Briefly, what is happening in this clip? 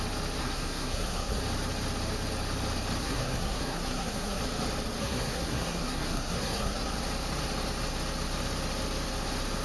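BMW R1200 GS flat-twin boxer engine running steadily at low road speed, heard through a camera mounted low on the motorcycle.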